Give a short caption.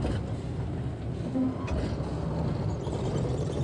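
Passenger coaches rolling slowly past at walking pace during shunting: a steady low rumble with scattered sharp clicks and clanks as the wheels cross a bolted rail joint.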